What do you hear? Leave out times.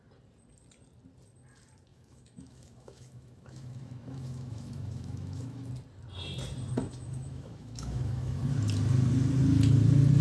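Close-up eating sounds: short scattered clicks of mouth and fingers as rice and curry are mixed by hand on a steel plate and eaten.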